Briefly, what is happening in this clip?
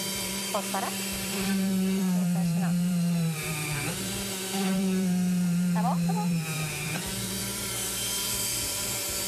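Flex-shaft rotary tool (micro-grinder) running at high speed with a small drill bit, boring holes one after another in a plastic pipe.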